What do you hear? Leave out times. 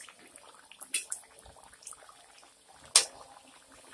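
Kachoris sizzling as they deep-fry in hot oil in a steel kadhai, with a few sharp metal clinks of a perforated slotted spoon against the pan.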